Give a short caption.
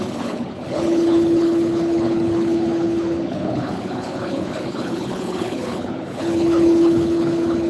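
Flatbed piezo inkjet exposing machine printing.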